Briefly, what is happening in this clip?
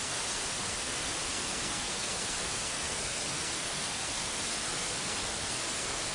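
Steady hiss of static, brighter toward the treble, with no change or other sound throughout.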